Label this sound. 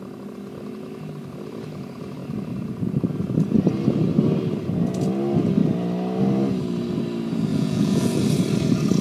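dirt bike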